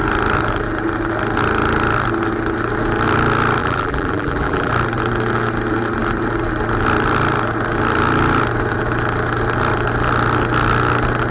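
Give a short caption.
Motorcycle engine running steadily while riding along a road, a constant engine note with no marked revving.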